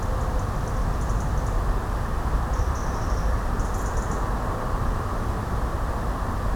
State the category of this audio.
Soundscapes > Nature